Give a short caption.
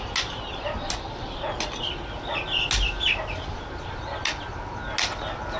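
Chickens clucking and chirping.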